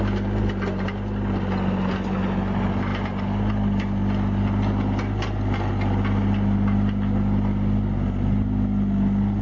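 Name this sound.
excavator engine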